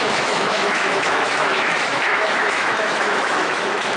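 Audience applauding, a dense, even clapping that holds at a steady level throughout.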